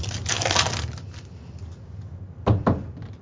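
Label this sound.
card pack wrapper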